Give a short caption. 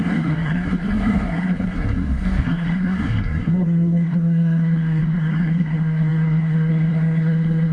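Motorcycle engine droning at highway cruise, its pitch rising and falling a little with the throttle, over a steady rush of wind and road noise.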